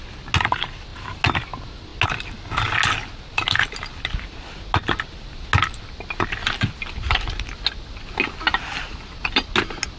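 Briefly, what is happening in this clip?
Hard objects being handled, giving irregular sharp clinks and knocks.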